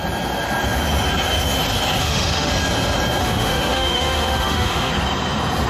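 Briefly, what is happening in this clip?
A Kinkisharyo P3010 light rail train on LA Metro track passing close by.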